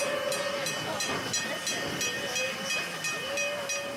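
Coal-fired two-foot-gauge steam locomotive running, with steam hissing and exhaust beats at about three a second. A steady high tone is held through the first second and again near the end.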